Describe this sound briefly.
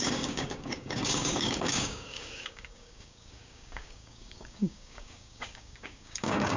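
Two bursts of knocking, rubbing and thumping from things being handled close to the microphone.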